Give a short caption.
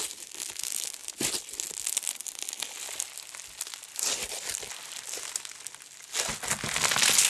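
Crackly Bingsu bead slime being squeezed and stretched by hand, giving a dense run of crackles and crunches with brief pauses between squeezes.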